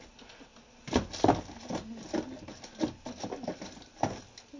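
A run of irregular knocks and taps, about a dozen over three seconds, from someone moving about and handling things in a small room.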